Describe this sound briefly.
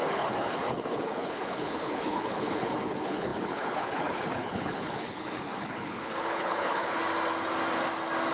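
Class 150 Sprinter diesel multiple unit running past along the platform: diesel engines and wheels on the rails.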